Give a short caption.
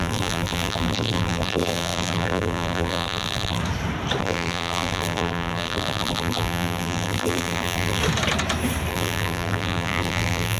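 Irregular creaks, clicks and knocks from moored boats and their mooring lines in a marina, over a steady low background noise.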